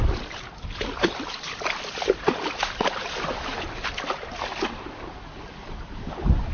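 Wind buffeting the microphone in gusts, strongest about two-thirds of the way through, over small wavelets lapping and splashing at the sandy shoreline.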